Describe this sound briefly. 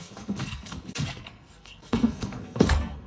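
Glazed clay casserole pot, its ceramic lid and bowls clinking and knocking as they are handled, with liquid poured and splashing into the pot.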